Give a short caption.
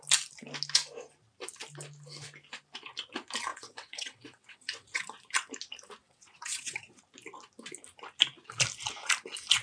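Close-miked eating: wet chewing and lip-smacking of baked sea bass and rice, many quick irregular smacks and clicks.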